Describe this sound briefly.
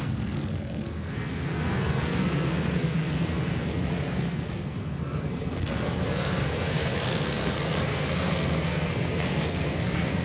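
Many racing ATV (quad) engines running hard together, a continuous engine noise with revs that rise and fall as they accelerate.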